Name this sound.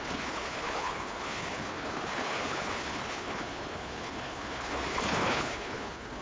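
ocean waves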